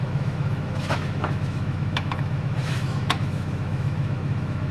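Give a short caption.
Steady low hum of the workshop.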